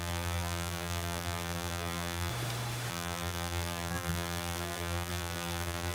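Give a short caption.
A steady low hum over an even background hiss.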